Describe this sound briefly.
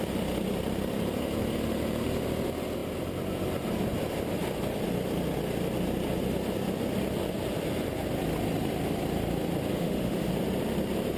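Go-kart engine running at racing speed, heard from on board, with other karts' engines close by. The engine note rises and falls slightly as the kart drives the track.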